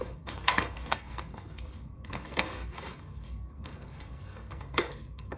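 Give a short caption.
Hands squishing and kneading a raw ground-beef meatloaf mixture in a thin disposable aluminium foil pan: irregular wet squelching with the pan crinkling, and a few louder squelches along the way.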